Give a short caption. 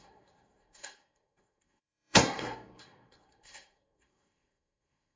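12-gauge shotgun firing 28-gram slugs.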